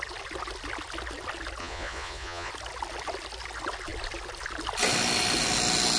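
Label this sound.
sound effects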